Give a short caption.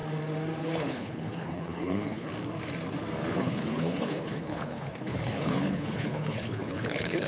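Several demolition derby car engines revving up and down at once, with the harsh clatter of cars ramming each other a few times.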